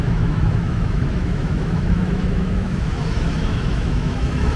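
Steady street traffic noise: a continuous low rumble of motor vehicle engines and traffic.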